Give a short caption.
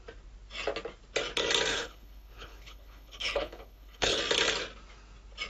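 Stainless-steel pet bowls being pushed and knocked on a wooden floor, in short irregular scraping bursts.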